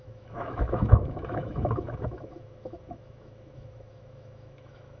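Water splashing and slapping against the plastic hull of a fishing kayak: a rough burst of about two seconds that starts about half a second in and dies away after about three seconds.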